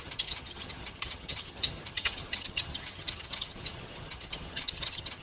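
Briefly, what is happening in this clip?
Typing on a computer keyboard: a quick, uneven run of keystroke clicks.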